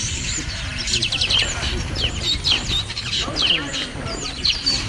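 Weaver birds chattering at their nesting colony: many overlapping high chirps and quick twittering calls, thick and continuous.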